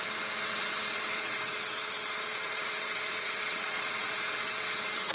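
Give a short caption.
Cordless drill with a cobalt bit boring into the metal shell of a Schlage lock cylinder, the motor running at a steady speed.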